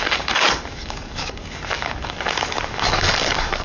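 Paper wrapper of a gauze sponge pack crinkling and rustling as it is handled and opened. The rustling is loudest in the first second, comes again about three seconds in, then dies down.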